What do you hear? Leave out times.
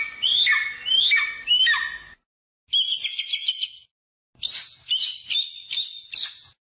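Bird of prey calling.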